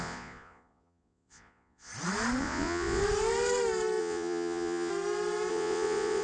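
FPV quadcopter's electric motors and propellers: two short throttle blips that die away, then the motors spool up with a rising whine and settle into a loud, steady multi-tone whine as the drone lifts off, heard from its onboard camera.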